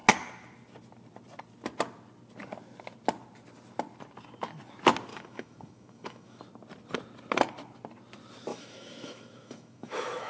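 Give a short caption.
Irregular clicks, taps and knocks of hard plastic as a Stihl FS 56 RC trimmer's starter and engine housing is handled and fitted together by hand.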